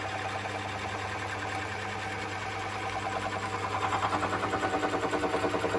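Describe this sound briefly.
Myford lathe running, turning a between-centres boring bar through a cast cylinder block on the first cut, where the tool is just touching in a few places.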